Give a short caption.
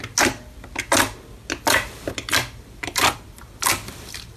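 Sticky slime being pressed and pulled by hand, making sharp wet clicks and pops in irregular runs.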